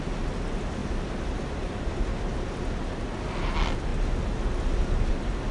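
Steady low rumbling noise throughout, with one short, harsh croak from a great egret a little under three and a half seconds in.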